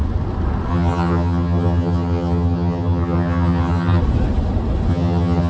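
Steady low road rumble inside the cabin of a moving Tesla Cybertruck, with no engine note from the electric truck.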